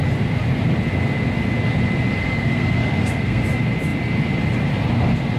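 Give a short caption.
Shinkansen bullet train running at speed, heard inside the passenger cabin.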